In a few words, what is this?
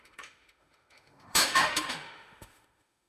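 dip station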